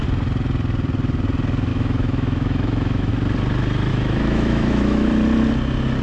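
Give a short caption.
KTM 520 four-stroke single-cylinder dirt bike engine running under way over a steady rushing noise.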